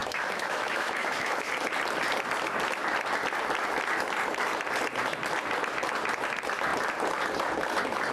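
A roomful of people applauding, starting suddenly just after the start and going on steadily.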